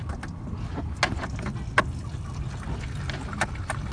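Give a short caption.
Scattered sharp clicks and rattles of a truck's plastic radiator drain valve being worked by hand as coolant starts running out of the drain, over a steady low rumble.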